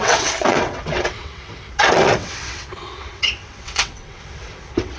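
Footsteps on a debris-strewn aircraft floor: irregular crunching and knocking of loose sheet metal and rubble underfoot, with a louder crunching scrape about two seconds in and a few sharp single clicks after it.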